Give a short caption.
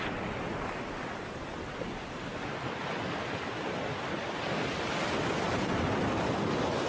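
Small ocean waves breaking and washing up a sandy beach.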